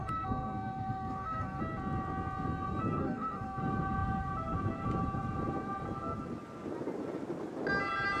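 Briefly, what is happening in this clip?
Ambulance sirens sounding with a two-tone pattern switching back and forth.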